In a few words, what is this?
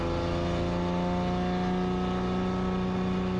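race car engine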